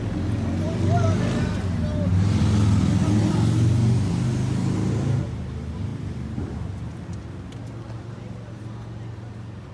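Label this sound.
traffic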